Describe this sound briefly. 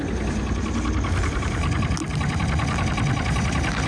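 A small engine running steadily at an even pace.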